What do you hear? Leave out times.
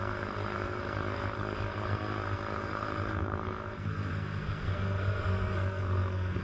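Motorcycle engine running under way through traffic, its pitch shifting as it changes speed.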